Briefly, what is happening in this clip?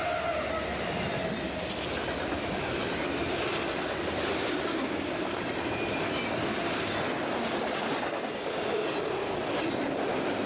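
Freight train cars rolling past with a steady rumble and clickety-clack.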